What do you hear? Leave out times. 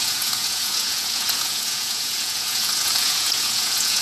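Onion paste with ginger, garlic and cumin paste sizzling in hot oil in a nonstick pan as it is sautéed, stirred with a silicone spatula. A steady frying hiss with a few light taps of the spatula.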